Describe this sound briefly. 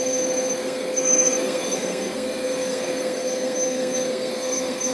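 Hoover PowerScrub Deluxe carpet cleaner running on carpet: a steady motor whine with one constant middle tone and a thin high tone over a soft rush of suction.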